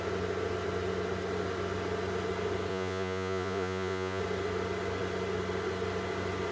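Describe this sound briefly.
High-speed cooling fan of an iBeLink ASIC Dash miner running at full speed, quite loud: a steady whir with a constant multi-tone hum.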